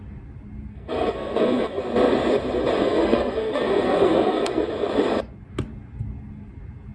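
Retekess V115 portable shortwave radio tuning through the 49-metre band. It stays muted at first, then about a second in it opens on a station and plays noisy, static-laden AM broadcast audio through its small speaker for about four seconds, before cutting off suddenly as it mutes and moves on up the band.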